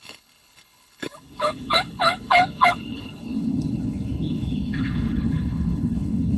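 A run of five quick turkey yelps, each note dropping in pitch and hooking back up, about three a second. They come over a steady low rushing noise that starts abruptly just before them and grows louder after them.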